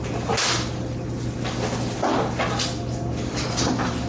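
A few sharp knocks, like a door or cupboard being handled: two clear ones about half a second and two seconds in, then fainter taps.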